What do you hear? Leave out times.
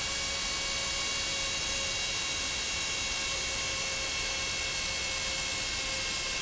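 GE GEnx high-bypass turbofan jet engine decelerating: a steady rushing noise with several whining tones on top that drift slowly lower in pitch as the engine spools down.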